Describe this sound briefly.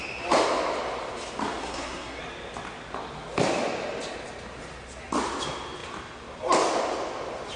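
Tennis ball being struck by a racket and bouncing on an indoor hard court.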